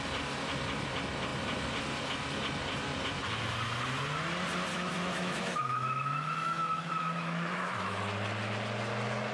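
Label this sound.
race car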